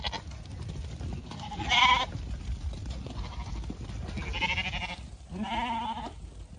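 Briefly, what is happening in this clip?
A flock of Zwartbles lambs bleating over and over, many wavering calls following one another and overlapping, some of them loud.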